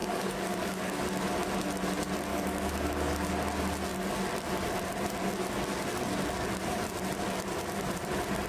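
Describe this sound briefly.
Stick-welding arc: a coated electrode burning along a horizontal weld on steel plate, a steady crackling sizzle with a hum underneath.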